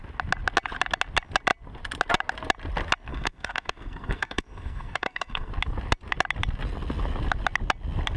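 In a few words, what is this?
mountain bike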